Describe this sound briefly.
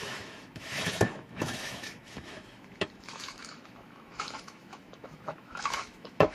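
Irregular rubbing and scraping close to the microphone.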